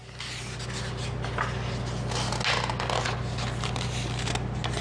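Paper pages of a coloring pad being handled and turned: light rustling with a few soft clicks, over a low steady hum.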